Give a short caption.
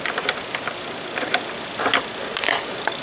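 Stylus of an Ortofon cartridge tracking the lead-in groove of a vinyl record.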